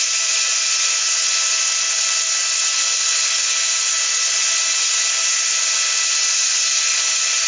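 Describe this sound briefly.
Sandblasting cabinet's blast gun firing abrasive grit at a Tonka toy truck's steel cab to strip its paint.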